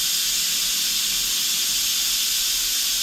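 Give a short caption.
Electric pressure cooker venting steam through its pressure-release valve.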